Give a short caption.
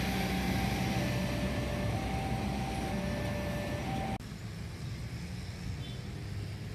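Diesel locomotive of an Indonesian KAI train passing close by, its engine a loud, steady low rumble.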